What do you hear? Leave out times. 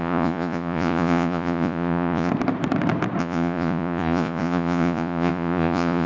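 Fireworks display: a continuous barrage of rapid bangs and crackling from shells bursting overhead.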